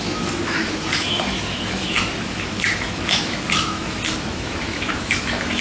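Close-miked eating by hand: wet smacking chews and squelches of rice and curry, coming as irregular short clicks several times a second.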